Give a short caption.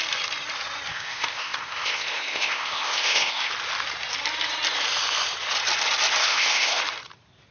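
Toy RC dump trucks driving on gravel: their small electric motors and plastic gearboxes whir, the pitch rising and falling as they speed up and slow, while the tyres crunch and rattle the stones.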